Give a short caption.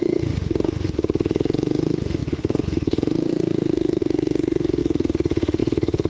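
Kawasaki KLX250 dual-sport motorcycle's single-cylinder engine running at low trail speed, the throttle opening and easing off several times. Scattered clicks and knocks come from the bike working over a rutted, muddy trail.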